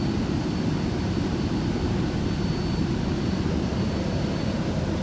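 Cabin noise of a Downtown Line C951 (Bombardier Movia) metro train running at speed through a tunnel: a steady low rumble, with a faint high whine that fades out about four and a half seconds in.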